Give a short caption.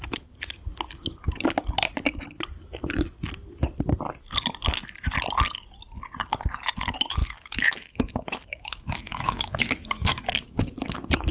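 Close-miked biting and chewing of raw honeycomb.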